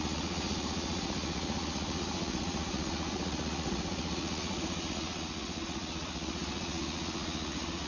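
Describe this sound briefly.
Vertical band saw running steadily as its blade rips a small teak log lengthwise, a steady hum with a broad rushing noise of the cut.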